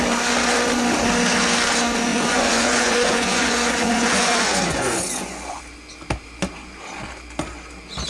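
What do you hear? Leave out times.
Electric stick blender whirring in a bowl of soapmaking oils and powdered clays, its motor pitch rising and falling with each short pulse.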